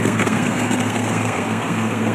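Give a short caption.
Automatic car wash machinery heard from inside the car: a steady rush of water spray and spinning brushes working over the body and windows.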